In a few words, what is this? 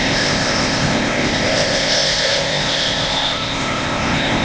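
circular saw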